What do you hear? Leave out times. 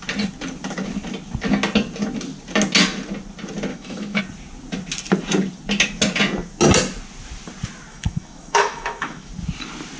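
A hand screwdriver takes screws out of a GE dishwasher's black plastic kick plate, and the panel is handled, making irregular clicks, scrapes and knocks of metal on plastic. A few sharper knocks stand out.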